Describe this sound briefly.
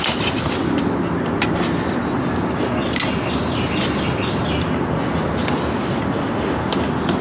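Outdoor background ambience: a steady noise bed with birds chirping faintly at times, and a few sharp clicks scattered through it.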